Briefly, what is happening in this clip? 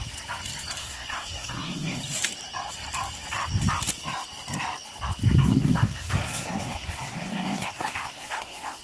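A dog growling in short, low bouts, repeated several times.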